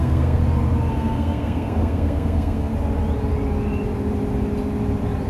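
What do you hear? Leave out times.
Cabin sound of a Solaris Urbino 12 CNG city bus on the move.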